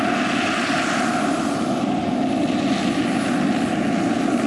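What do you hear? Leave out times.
JetCat PHT3-XL model gas turbine of a large-scale RC Bell 430 helicopter running steadily, with the main rotor turning, as it hovers low and sets down. A steady high whine sits over the rotor noise.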